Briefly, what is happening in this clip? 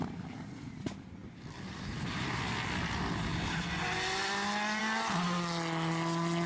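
Turbocharged four-cylinder R5 rally cars, a Ford Fiesta R5 and a Škoda Fabia R5 among them, accelerating hard past one after another.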